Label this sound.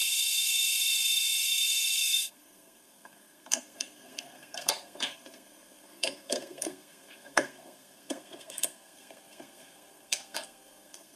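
metal lathe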